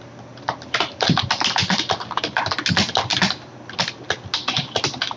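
Typing on a computer keyboard: a run of quick, irregular keystrokes starting about half a second in and stopping near the end.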